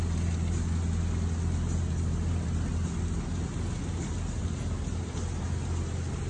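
A boat's engine running with a steady low drone, as the junk sets out.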